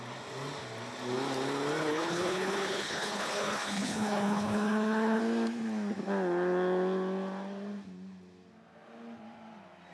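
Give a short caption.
Peugeot 106 slalom car's four-cylinder engine revving hard, its pitch climbing through the gears with brief breaks at each shift and dropping as the driver lifts for the chicanes.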